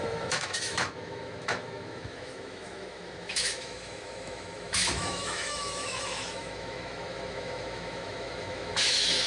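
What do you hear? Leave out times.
Steady running noise of a Long Island Rail Road M7 electric railcar, heard inside its small restroom, with scattered clicks and rattles.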